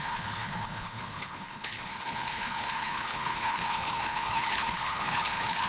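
Toy train locomotive's small electric motor and gears whirring steadily as it runs round its track, with a sharp click about two seconds in and another near the end.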